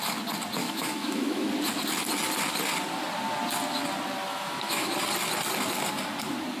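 Ferro rod (firesteel) scraped hard with a striker in several quick runs of rasping strokes with sharp clicks, throwing sparks into wood-shaving tinder to light a campfire.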